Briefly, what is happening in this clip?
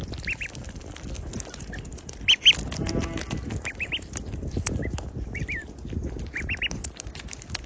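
A group of domestic ducklings peeping: many short, high chirps in scattered clusters, over a low rumble.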